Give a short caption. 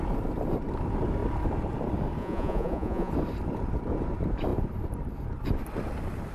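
Royal Enfield Himalayan's single-cylinder engine running steadily as the motorcycle rides over a rocky riverbed, heard through heavy wind noise on the microphone.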